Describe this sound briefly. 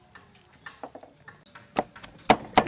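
Scattered light knocks and clicks as garlic cloves are peeled by hand over a wooden chopping board.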